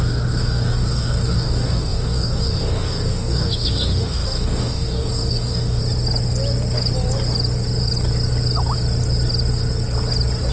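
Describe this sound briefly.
A steady, unbroken chorus of insects trilling, with a low hum underneath and a few faint, brief bird chirps.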